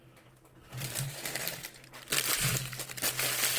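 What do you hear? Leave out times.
A foil trading-card pack wrapper is crinkled and torn open, in three bursts of crackly rustling.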